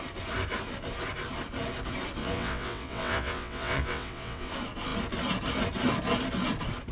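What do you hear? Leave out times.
Hand scraping along a painted window frame in quick, continuous strokes.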